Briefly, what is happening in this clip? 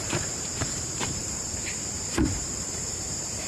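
Insects chirring steadily in a high, even drone.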